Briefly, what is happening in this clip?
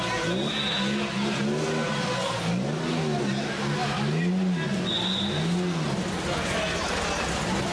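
Classic sports-car engines running at low speed in a narrow street.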